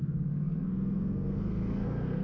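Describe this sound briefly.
2019 Ford Mustang GT's 5.0-litre V8 heard from inside the cabin, pulling hard through the gears.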